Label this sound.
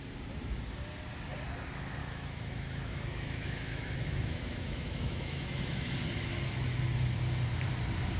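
vehicle engine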